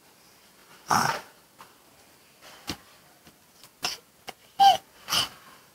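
A nine-month-old baby making short squeals and vocal noises, a few seconds apart, one with a falling pitch, with a few faint clicks in between.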